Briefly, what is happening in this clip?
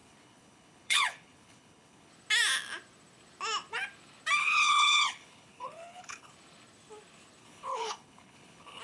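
A baby's high-pitched squeals, about nine of them with short pauses between, some sliding up and down in pitch.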